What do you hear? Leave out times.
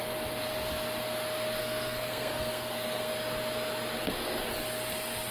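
Shark Navigator upright vacuum running on carpet, a steady whooshing hiss with a constant motor tone.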